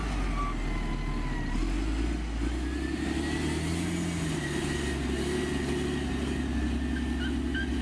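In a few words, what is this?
compactor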